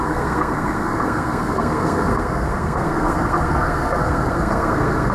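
Bridgeport Model E shaping head running under power: a steady motor and gear hum with a regular knock a little under twice a second as the ram strokes up and down. The sound stops abruptly near the end.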